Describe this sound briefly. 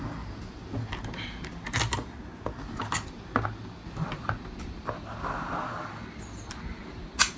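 Hard plastic clicking and knocking as a toy excavator is moved by hand and its bucket pushes and lifts interlocking plastic building blocks on a wooden tabletop. Irregular sharp clicks.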